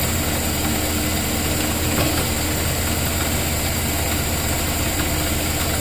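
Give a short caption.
Small metal lathe running steadily with its chuck spinning, a constant motor and drive hum. A few brief clicks.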